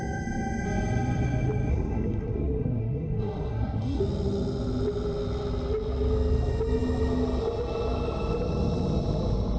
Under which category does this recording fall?
Sound effects > Other